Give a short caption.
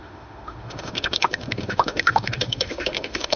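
Kitchen food-preparation handling sounds.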